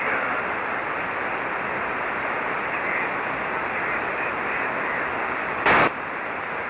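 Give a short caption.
Shortwave SSB receiver hiss on the 40-metre amateur band: a steady band-limited noise with faint traces of a very weak station's voice just above the noise.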